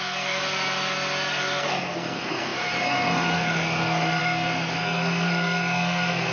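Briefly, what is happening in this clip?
Fakir Darky upright stick vacuum cleaner running steadily while its floor head is pushed over a laminate floor: an even motor hum with a few held tones.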